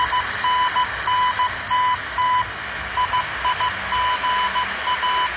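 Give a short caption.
Shortwave radio receiving a Morse code signal: a single high beep keyed on and off in irregular short and long pulses over steady static hiss.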